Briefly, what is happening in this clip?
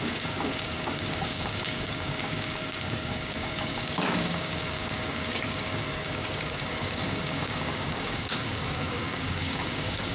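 Flour-coated pork slices sizzling as they are laid into a hot non-stick frying pan.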